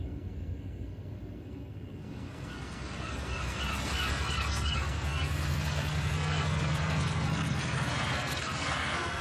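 A bus running along a road, heard from inside the cabin: a steady low engine and road rumble, with a rushing hiss of wind and road noise swelling from about two seconds in. A quick run of about six high squeaks comes around four to five seconds in.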